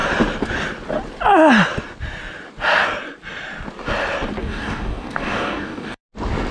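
A mountain biker breathing hard in quick, even puffs about twice a second, with a short voiced grunt falling in pitch about a second in. The sound cuts out for a moment near the end.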